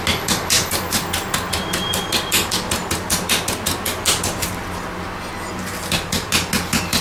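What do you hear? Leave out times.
Paprika spice jar shaken over a bowl of onions.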